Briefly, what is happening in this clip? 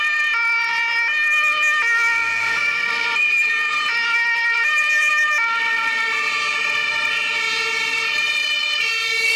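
Two-tone German emergency sirens (Martinshorn) on several passing fire engines, each sounding alternating high and low tones, the sets overlapping out of step.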